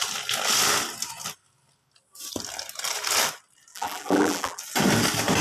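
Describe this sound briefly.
Tableware handled close to the microphone: a plate and spoon clattering in uneven bursts, with rustling and crinkling in between.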